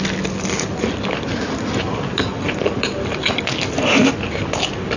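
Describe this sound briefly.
Close-miked chewing of momos (dumplings): many short, sharp mouth clicks and smacks as the soft dough and filling are chewed.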